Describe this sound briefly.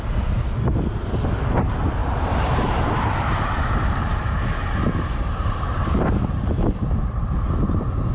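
Wind buffeting the helmet-mounted camera's microphone while cycling.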